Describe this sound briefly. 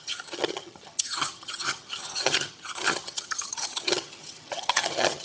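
Crushed clear ice being bitten and chewed.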